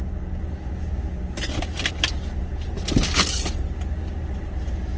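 Stainless steel lunch container clinking and clattering as it is handled and put away: a light click at first, then two short bursts of metal clatter in the middle. A steady low hum, as of the truck's idling engine, runs underneath in the cab.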